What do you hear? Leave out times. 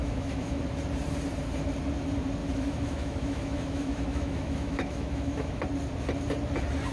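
Steady hum of rooftop air-conditioning machinery running, a constant droning tone over a low rumble.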